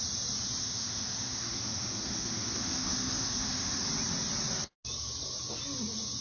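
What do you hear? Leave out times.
Steady high-pitched drone of an insect chorus.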